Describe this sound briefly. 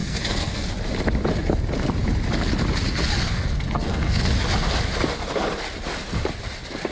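Mountain bike rolling downhill over loose dirt thickly covered in dry fallen leaves: tyres crunching and rustling through the leaves while the bike rattles and knocks over bumps, over a constant low rumble of wind on the microphone.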